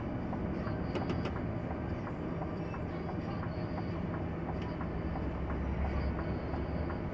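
Steady rumble of a vehicle on the move, with faint ticks a few times a second over the top.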